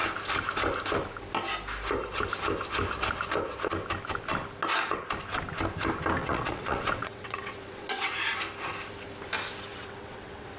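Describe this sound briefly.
Chef's knife cutting garlic cloves on a wooden chopping board.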